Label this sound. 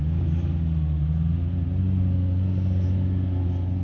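car engine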